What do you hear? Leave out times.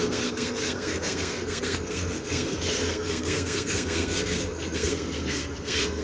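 A cloth rag wiping wood stain onto a small wooden board.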